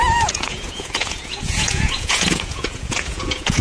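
A crowded troop of rhesus macaques feeding, giving scattered short, squeaky rising-and-falling calls over brief clicks and scuffles.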